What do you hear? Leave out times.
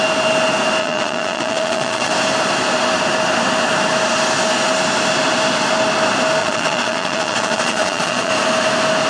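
Embraer 175's GE CF34 turbofan engines running at taxi power: a steady rushing noise with a constant high whine.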